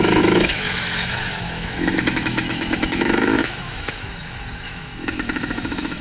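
A small two-stroke scooter engine revved in three bursts of rapid pulsing, the middle one the longest.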